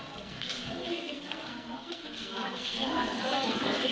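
Indistinct talk from several voices around a table, with a short sharp click about half a second in.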